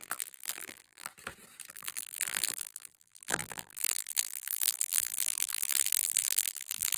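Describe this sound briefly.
Clear plastic wrapper around a stack of Topps baseball cards crinkling as it is torn open. Scattered handling clicks come first.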